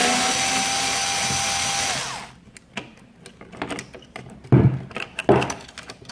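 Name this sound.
drill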